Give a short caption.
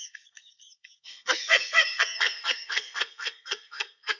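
High-pitched laughter in two bouts of rapid ha-ha pulses.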